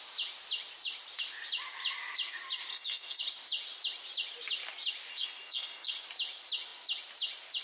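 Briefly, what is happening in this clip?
Rural outdoor ambience.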